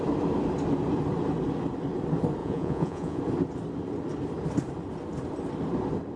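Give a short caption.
Indian Railways passenger coach running at speed, heard from its open doorway: a loud, steady rumble of wheels on rail with frequent clattering clicks as the wheels pass over rail joints.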